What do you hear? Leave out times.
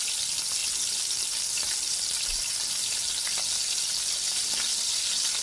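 Shrimp sizzling in hot oil in a pan, a steady high hiss, with a few light taps of a wooden spatula as they are stirred.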